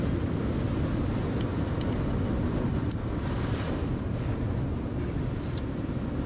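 Wind on the microphone and ocean surf against a rocky shore: a steady noise, heaviest in the low end. A few brief small clicks are scattered through it, from oyster shells being handled and eaten from.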